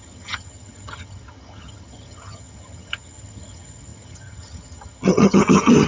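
An animal's call near the end, loud and pulsing, lasting about a second; before it only a faint low rumble.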